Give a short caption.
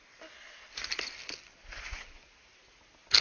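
A few short crunching rustles, irregular.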